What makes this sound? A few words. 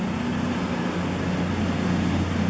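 train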